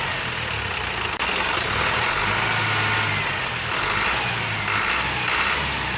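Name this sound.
tractor engine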